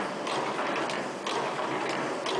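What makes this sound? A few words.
tipping machine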